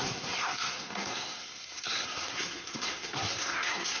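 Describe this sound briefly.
Close sword-fight scuffle: footsteps, bodies and clothing struggling, and repeated knocks.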